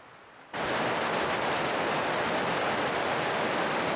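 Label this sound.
river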